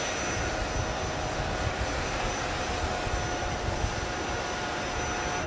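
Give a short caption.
Steady whine and rumble of an aircraft turbine running, with several fixed high tones over the noise.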